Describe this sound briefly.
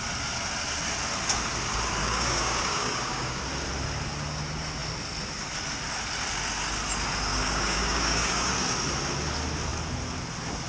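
Road traffic passing close by: trucks, buses and motorcycles, their engines rumbling and swelling as each vehicle goes past, with horns tooting now and then.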